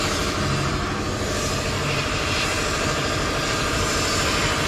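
Sandblast gun firing inside a homemade plastic-box blast cabinet: a steady hiss of air and grit. Underneath it is a steady low motor drone.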